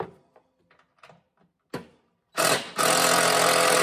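A few light clicks of a bit being fitted to a Torx bolt head, then a cordless power driver runs in a short burst and again steadily for over a second, backing out a T30 Torx bolt from the mower deck's plastic shroud. Its battery is running low.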